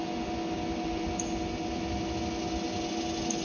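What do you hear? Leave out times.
A steady hum made of several fixed pitches.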